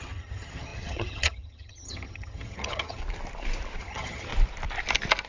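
Wind rumbling on the microphone and rustling, handling noise as a head-mounted camera moves through bankside brush, with scattered clicks. The sound drops out briefly about one and a half seconds in.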